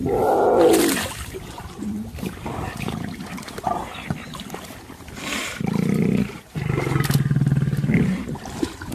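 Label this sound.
lion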